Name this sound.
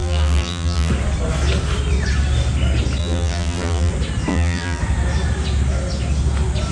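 spray bottle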